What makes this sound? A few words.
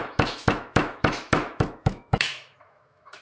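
meat mallet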